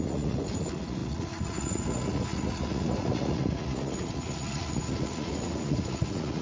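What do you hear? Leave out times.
New Holland 3550 AL self-levelling combine harvester running under load while harvesting sunflowers: a steady mechanical drone of engine and threshing gear, with a thin high whine that comes and goes.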